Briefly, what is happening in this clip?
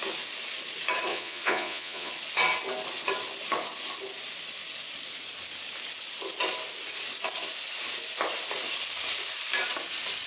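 Chopped vegetables sizzling in hot oil in a steel pot while a spatula stirs them, with frequent irregular scrapes and taps of the spatula against the pot over a steady sizzle.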